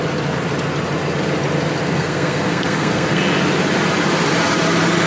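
Semi truck's diesel engine running steadily as the truck reverses slowly, heard from inside the cab, getting a little louder near the end. A single sharp click comes about two and a half seconds in.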